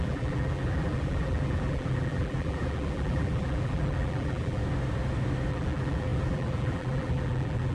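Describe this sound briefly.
Cessna 180's Continental O-470 six-cylinder engine and propeller droning steadily in flight, heard inside the cabin.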